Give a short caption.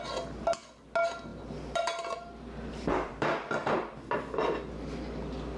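Spoon knocking and scraping against cooking pots, a series of ringing metallic clinks, as egg noodles are knocked out of one pan into a pot of Alfredo sauce and stirred in.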